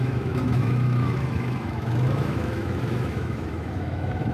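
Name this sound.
motorcycle engine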